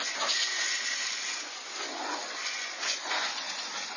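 Garden hose spray nozzle shooting a narrow jet of water that hisses steadily as it spatters across wet wooden deck boards.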